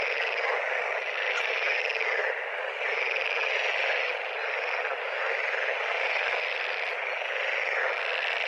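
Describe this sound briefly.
A chorus of many frogs calling at a pond: a dense, continuous mass of calls.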